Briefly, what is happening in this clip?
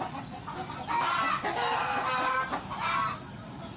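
Rooster calling repeatedly.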